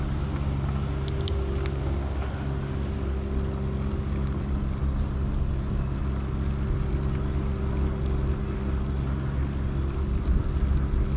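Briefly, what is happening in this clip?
Steady rumble of wind and road noise while travelling along a road, with a low even hum underneath.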